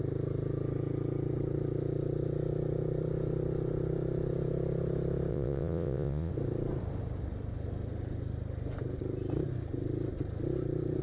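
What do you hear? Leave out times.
Yamaha R15M's 155 cc single-cylinder engine running under steady throttle while riding a rough dirt road.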